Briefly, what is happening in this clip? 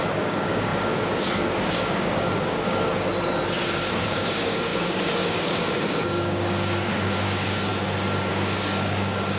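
Factory noise of a melamine short-cycle press line running: a steady mechanical rumble from motors and roller conveyors, with a constant thin whine.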